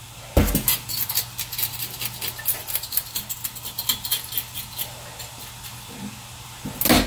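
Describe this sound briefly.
Light clicks and scrapes of a whole red snapper being trimmed with kitchen scissors and cleaned of leftover scales in a stainless steel sink.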